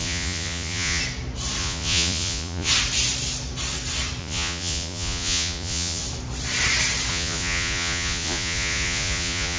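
Creality Ender 3 V3 KE 3D printer running its automatic start-up setup, moving its print head and bed: a hissing sound in short irregular bursts, then steady for about three seconds before it cuts off near the end.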